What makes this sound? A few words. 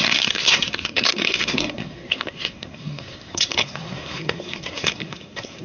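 handling noise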